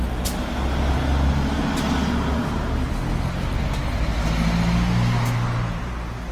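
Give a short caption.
Street traffic noise.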